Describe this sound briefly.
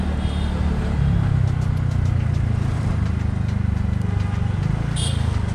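Motorcycle riding in city traffic: a steady low engine and road rumble.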